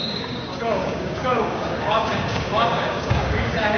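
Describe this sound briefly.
Voices of spectators and coaches calling out in a large gym during a wrestling bout.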